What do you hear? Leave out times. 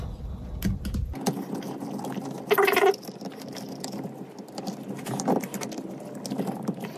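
Light clicks, taps and scratches of a screwdriver and small metal parts as screws are driven into the top of a Solex 34 PICT carburetor.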